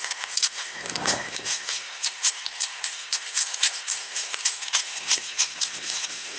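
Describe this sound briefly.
Dry weeds and grass scraped and chopped off a ground mat with a long-handled, curved-blade weed cutter.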